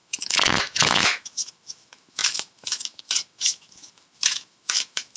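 Tarot cards shuffled by hand: a run of short papery rustles and snaps, several a second, with two louder bursts about half a second in.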